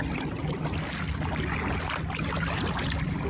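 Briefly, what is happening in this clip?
Kayak paddles dipping into calm water, with small splashes, drips and trickles scattered throughout, muffled as if through a waterproof camera case, over a steady low hum.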